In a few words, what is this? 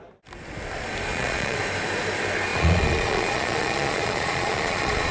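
stand mixer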